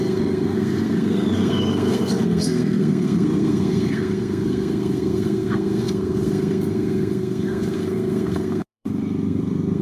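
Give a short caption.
Steady low drone of a motor engine running, like a vehicle or motorbike nearby.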